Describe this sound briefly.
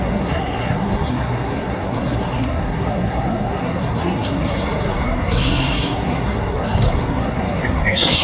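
Small songbirds chirping on and off.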